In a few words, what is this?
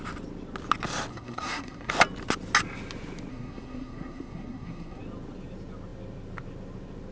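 camera handling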